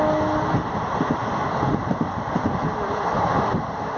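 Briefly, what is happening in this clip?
Running noise of a passenger express train travelling at speed, heard from inside a coach near an open window: a steady rush of wheel and rail noise mixed with wind.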